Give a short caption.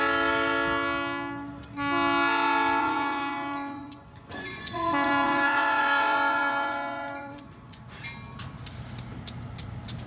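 Diesel locomotive horn (Cincinnati Eastern GP15-1) sounding the grade-crossing signal as the train pulls over a road crossing: long, long, short, long, under a steady diesel engine rumble.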